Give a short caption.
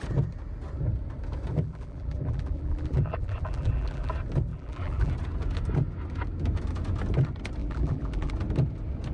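Rain falling on wet pavement.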